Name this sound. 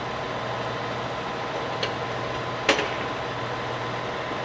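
siren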